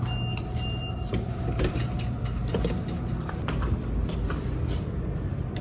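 Low steady background rumble with scattered faint clicks and handling knocks, and two short high-pitched beeps about half a second in.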